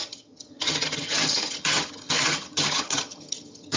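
A heap of copper-coloured euro cent coins in a plastic bowl clinking and rattling as fingers pick through and slide them, in several short clattering bursts.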